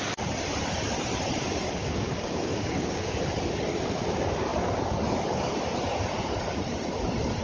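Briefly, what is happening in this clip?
Chelavara Falls, a large waterfall, giving a steady rush of falling water, an even hiss with no separate events.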